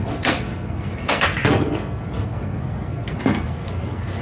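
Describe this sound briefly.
Scattered knocks and clatter of things being handled, over a low steady hum.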